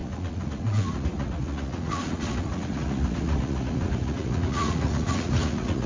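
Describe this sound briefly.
Steam train running along the track: a steady rumble.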